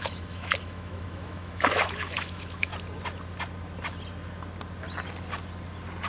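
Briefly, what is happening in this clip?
Short splashes and sloshes of water, scattered irregularly.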